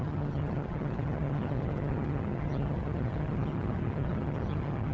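Steady outdoor rumble, strongest in the low end, with a few faint short high chirps that drop in pitch scattered through it.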